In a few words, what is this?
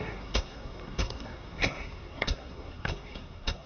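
clicks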